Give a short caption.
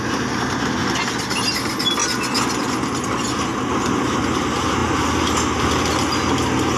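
Komatsu crawler bulldozer's diesel engine working under load, its note shifting up and down a few times, with steel tracks clanking and rattling over rocky ground.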